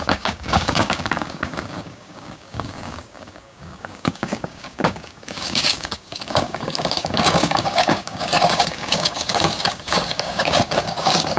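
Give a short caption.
Clear plastic wrapping and a paper sheet crinkling and rustling in irregular bursts as a small hot air gun is unpacked by hand from its cardboard box.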